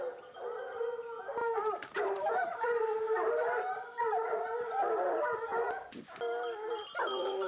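A pack of hunting hounds baying on a wild boar's scent, several voices overlapping in drawn-out howling cries that carry on without a break.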